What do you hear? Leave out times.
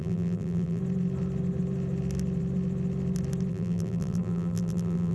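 Small plane's engine running steadily in flight, heard from inside the cabin, with a few faint clicks.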